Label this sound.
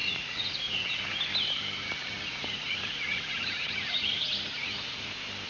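children, bell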